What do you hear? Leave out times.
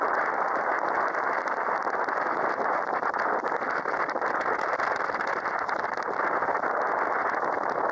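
Steady rushing noise of an open boat under way on a river: wind over the microphone and water along the hull.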